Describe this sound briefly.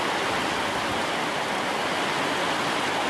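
Heavy rain pouring steadily onto flooded ground, a dense even hiss that swells slightly now and then.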